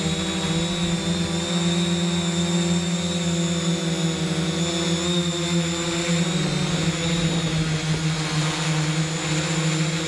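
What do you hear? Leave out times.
3DR X8 multirotor's eight electric motors and propellers humming steadily, recorded from the camera on board the drone.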